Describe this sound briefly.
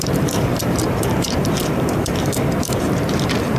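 Dried maize kernels being rubbed off the cob by hand and dropping into a woven basket.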